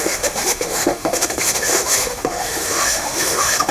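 A metal spoon stirring and scraping melting coconut sugar around a metal pot in irregular strokes, over a light sizzle from the bubbling sugar as it cooks towards caramel.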